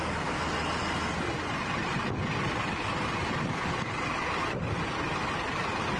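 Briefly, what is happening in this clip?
Steady engine noise of a heavy armoured military vehicle running.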